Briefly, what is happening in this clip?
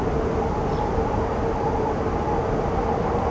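Strong blizzard wind blowing: a constant rush of noise with a steady low whistle and a higher whistle that wavers in pitch.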